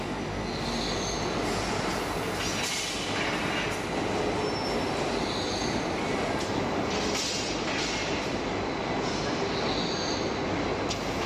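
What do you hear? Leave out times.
Stainless steel rod chamfering machine running: steady mechanical noise of metal rods and rollers.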